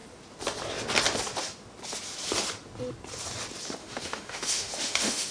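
Foam packing sheet and a fabric laptop sleeve rustling and scraping against a cardboard box as they are lifted out, in several short bursts.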